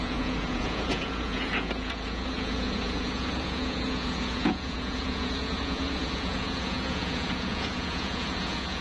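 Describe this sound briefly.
Cat 320B hydraulic excavator's diesel engine running steadily under load as it digs and swings, with a few sharp knocks of rock or bucket.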